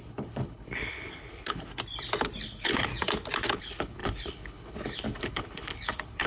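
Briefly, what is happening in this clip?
Screwdriver prying and scraping at a car's negative battery terminal clamp to lever it off the post, making irregular metallic clicks and scrapes.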